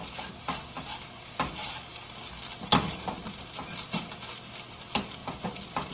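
Eggs sizzling in a frying pan while a utensil stirs them, with scattered light clicks of the utensil against the pan about once a second.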